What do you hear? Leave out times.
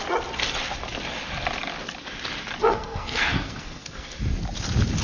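Footsteps crunching through thick dry fallen leaves, with brush and twigs rustling and snapping underfoot in irregular bursts.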